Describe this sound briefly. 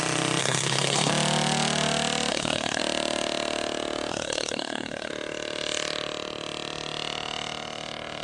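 Kolm 65 cc four-stroke engine of a large-scale radio-controlled Demoiselle model aircraft running in flight.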